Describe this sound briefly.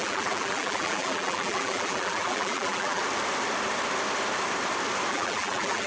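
Heavy rain falling, a steady, even rushing hiss with no crackles or knocks.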